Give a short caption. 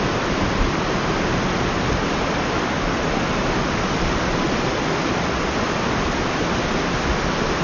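Mountain stream rushing over rocks in small cascades, a steady close rush of water.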